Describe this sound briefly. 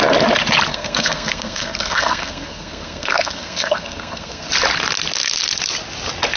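Bare feet and hands splashing in a shallow muddy puddle and crackling through dry grass, in scattered irregular bursts.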